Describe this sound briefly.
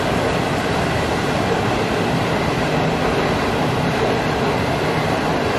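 SS9G electric locomotive hauling a passenger train past.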